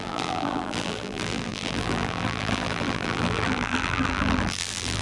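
Street traffic: a motor vehicle's low engine rumble building up through the second half, with a short, loud hiss near the end.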